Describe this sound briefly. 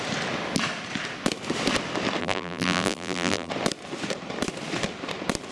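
Aerial fireworks display.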